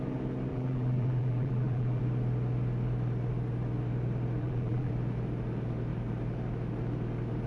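Cessna Corvalis 400's turbocharged six-cylinder engine and propeller droning steadily in flight, heard from inside the cabin; the low hum swells slightly about one and a half seconds in.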